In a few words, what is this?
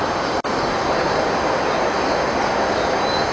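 outdoor ambience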